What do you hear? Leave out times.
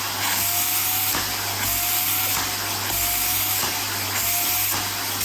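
Canister vacuum cleaner running steadily, a wavering motor whine over a constant hiss, with frequent short rustles and knocks as the hose end is moved over denim jeans and feet.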